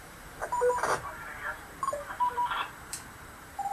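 Another station's voice coming back over the internet radio link through a small amplified speaker, thin and telephone-like over a steady hiss. A short steady beep near the end comes as the client switches to transmit.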